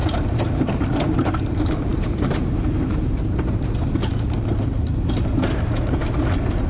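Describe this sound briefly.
Alpine coaster sled rolling fast down its tubular steel rails: a steady rumble from the wheels, with frequent sharp clicks and knocks as they cross rail joints and supports.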